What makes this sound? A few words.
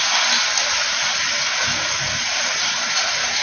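frying pan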